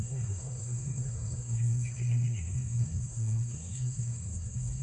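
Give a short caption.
Insects droning steadily at a high pitch over a low steady rumble.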